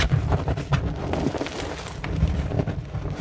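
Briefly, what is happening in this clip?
Purple reformed gym chalk being crushed and crumbled in gloved hands in a tray of chalk powder.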